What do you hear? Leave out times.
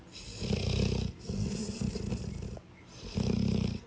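A dog making a cat-like purr while being petted.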